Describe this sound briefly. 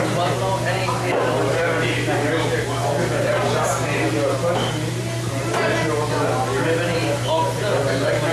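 Bar crowd chatter: many voices talking at once, none of it clear, over a steady low hum, with a few short high clinks.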